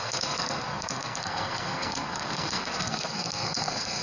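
Young Northwestern crow's beak pecking at and cracking sunflower seeds: a quick, irregular run of sharp clicks, thickest in the first half second.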